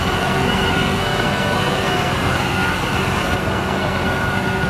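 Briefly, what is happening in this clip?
Steady mechanical drone with a constant high whine over a low rumble, the sound of the crane truck's engine and hydraulics running as the basket is moved.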